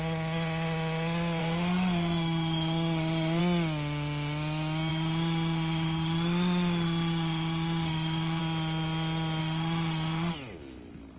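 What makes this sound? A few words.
chainsaw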